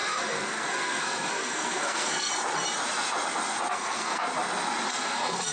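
Two steam tank locomotives, GNR N2 0-6-2T No. 1744 and BR Standard Class 4 2-6-4T No. 80072, moving slowly past at close range with a steady hiss of steam. A few sharp metallic knocks come around the middle, and there are several brief high squeaks.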